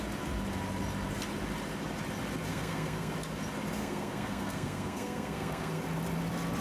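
Street ambience dominated by a motor vehicle's engine running steadily, with road noise and a low, even hum.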